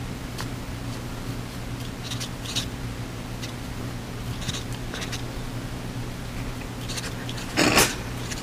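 Pencil writing numbers on lined notebook paper: faint, short scratches of the lead, with a louder scrape about eight seconds in, over a steady low hum.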